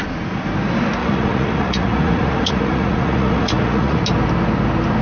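A Doosan excavator's diesel engine catching on a cold start at minus 7 degrees, building up over about the first second and then running at a steady idle. A few sharp clicks sound over the engine.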